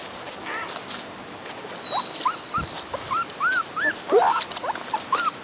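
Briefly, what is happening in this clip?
Four-week-old American Hairless Terrier puppies squeaking and whimpering.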